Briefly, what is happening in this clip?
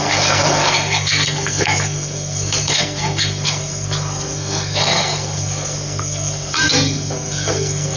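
A utensil clicking, tapping and scraping against a black kadhai (wok) with water in it, working at a sticker stuck inside the pan, in many irregular short strokes. A steady low hum sits underneath.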